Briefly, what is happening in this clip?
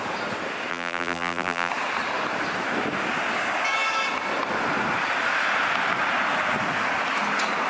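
City street traffic as an electric trolleybus approaches and passes: a steady wash of car and tyre noise.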